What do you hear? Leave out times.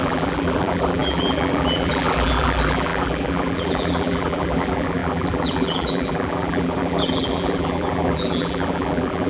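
Street ambience: a steady traffic hum with small birds chirping on and off throughout.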